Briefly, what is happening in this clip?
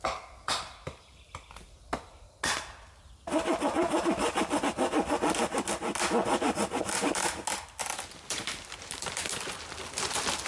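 Dry dead pine wood being handled: a series of sharp, irregular cracks and knocks.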